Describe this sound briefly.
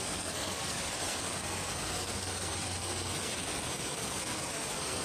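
Waterfall with a steady, unbroken rush of falling water.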